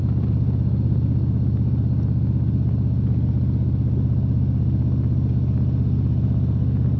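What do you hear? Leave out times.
Touring motorcycle engine running steadily at a constant cruising speed, heard from the rider's seat, with wind and road noise.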